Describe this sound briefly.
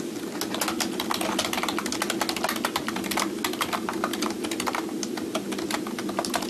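Typing on a desktop computer keyboard: quick runs of key clicks broken by short pauses, over a steady low hum.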